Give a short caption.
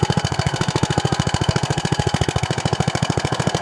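A 1936 Handiman walk-behind garden tractor's single-cylinder engine runs under load pulling a plough through wet soil, firing in a fast, even beat.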